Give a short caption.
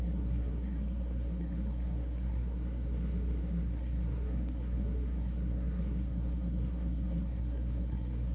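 Steady electrical mains hum: a constant low drone with a stack of overtones, unchanging throughout, over a faint high hiss.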